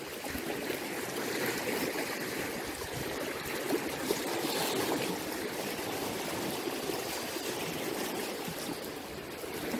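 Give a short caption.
Turbulent water churning and rushing steadily, like a fast stream.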